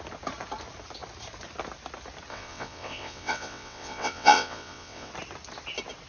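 Continual fine crackling and pattering, with a loud metal clank and brief ringing about four seconds in as a stainless steel pot is set down on the clay stove.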